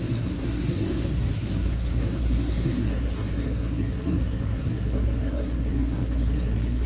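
Steady rumble and hum inside a moving passenger train coach, wheels running on the rails.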